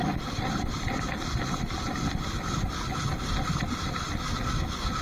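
Fishing boat's engine running steadily at a low level, with a few faint clicks.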